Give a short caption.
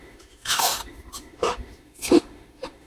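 Close-up crunching of a crisp fried cracker being bitten and chewed.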